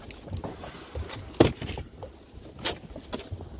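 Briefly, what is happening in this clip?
Knocks and clatters of bushel baskets and a plastic bucket being handled in a small boat, over water lapping against the hull.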